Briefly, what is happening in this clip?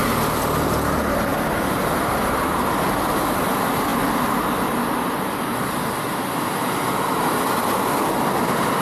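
Steady vehicle and road-traffic noise, a continuous low rumble that swells and fades slightly, with no distinct events.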